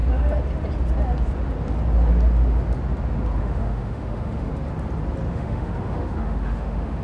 Salisbury, UK - 060 Empty market place
Guildhall Square, Salisbury, UK, 1 March, 12:46